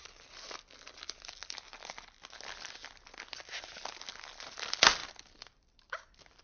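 A clear plastic packaging bag crinkling and rustling as it is handled and pulled open, with one sharp snap about four and a half seconds in. The crinkling dies down a second later.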